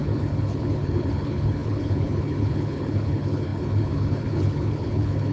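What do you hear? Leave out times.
Steady low electrical hum with a rumble beneath it, from a running appliance, broken only by two faint clicks.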